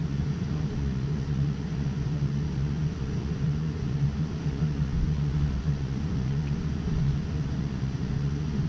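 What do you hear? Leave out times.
Steady low rumble and hum inside the cabin of a Boeing 787-9 airliner taxiing on the ground, its engines at low taxi power, with no rise in level.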